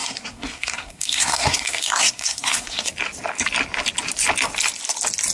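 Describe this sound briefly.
Close-up biting and chewing of pizza crust: a continuous stream of crisp crunches and crackles as the crust is bitten and chewed.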